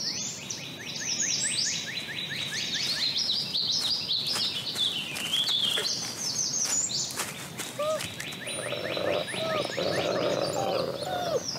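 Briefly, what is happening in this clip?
Wild songbirds singing throughout, with repeated trills and chirps and runs of short falling whistles.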